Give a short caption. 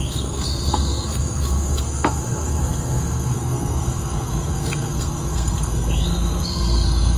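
Steady high-pitched insect chorus.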